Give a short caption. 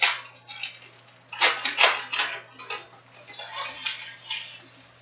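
Panini Prizm soccer-card foil packs being torn open and crinkled by hand while the cards are slid and shuffled against each other. It comes in short irregular rustling bursts.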